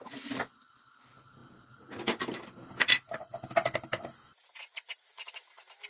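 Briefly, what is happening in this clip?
Cooking sounds: a pan of food sizzling, with scattered clicks and knocks of utensils and cookware.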